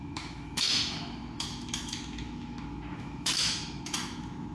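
Sharp metal-on-metal clinks and clacks, about six in all, the loudest about a second in and about three and a half seconds in, as hydraulic roller lifters are worked in and pulled from an LS2 V8 block's lifter bores, several of them stuck.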